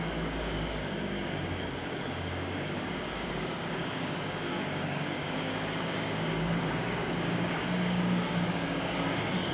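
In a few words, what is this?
hum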